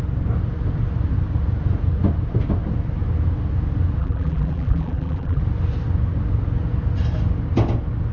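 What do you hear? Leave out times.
Scattered clicks and knocks of window regulator parts being handled and fitted inside a Ford Ranger's door, over a steady low rumble.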